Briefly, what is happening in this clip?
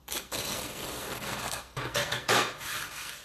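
Taffeta fabric rustling as it is handled and folded.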